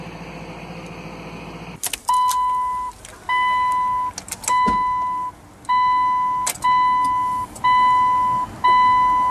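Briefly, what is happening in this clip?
Subaru Outback key-in-ignition reminder chime.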